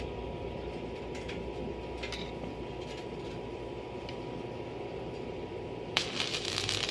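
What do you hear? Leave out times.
Electric stick (arc) welding a steel bar to an angle-iron frame.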